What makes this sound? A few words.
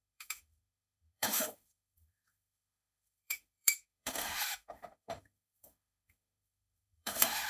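spatula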